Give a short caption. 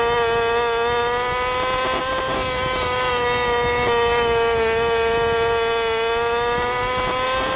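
600cc micro sprint car's motorcycle engine running hard, heard from the cockpit.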